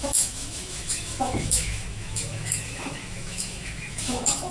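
Long wet hair being rubbed and flicked with a thin cotton gamcha towel: a string of sharp swishes and slaps about once a second, the loudest about a third of a second in.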